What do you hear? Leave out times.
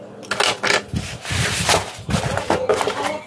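Books and paper sheets being handled and moved about on a table: scattered light knocks and paper rustling.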